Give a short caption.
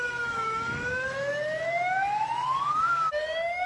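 A siren wailing in slow sweeps.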